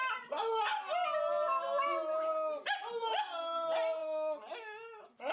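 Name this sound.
dog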